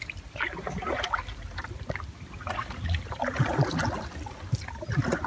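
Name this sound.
kayak paddle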